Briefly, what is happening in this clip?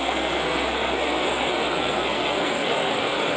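Waterfall rushing in a steady, even stream of noise that does not change.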